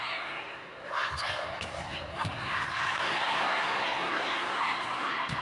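Volleyball rally: sharp smacks of the ball being struck, clearest about one and a half seconds in and again near the end, over arena crowd noise that swells into cheering from about halfway.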